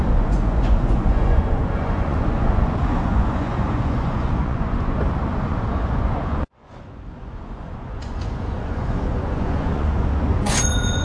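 City street ambience with steady traffic noise. It cuts out abruptly about six and a half seconds in and fades back up. Near the end a short bell-like ding sounds for under a second.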